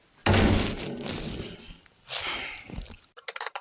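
A single heavy thunk about half a second in that dies away over a second or so, followed by a fainter rustle and then a run of light, quick clicks near the end.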